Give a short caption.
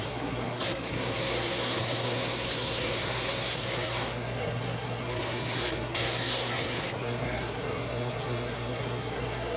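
Pneumatic drum sander running with a steady motor hum while a small wood piece is pressed against its abrasive sleeve. The rasping sanding hiss comes and goes in spells as the piece is pressed on and lifted off.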